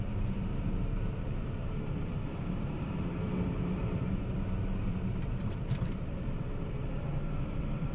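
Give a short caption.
Fendt 724 Vario tractor's six-cylinder diesel engine running steadily under way, a low even drone heard from inside the cab.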